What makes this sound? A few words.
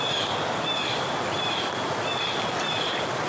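bird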